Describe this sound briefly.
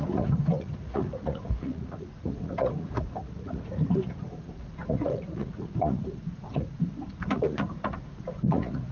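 Handling noises in a small fishing boat: irregular knocks, clunks and rustles against the hull and gear.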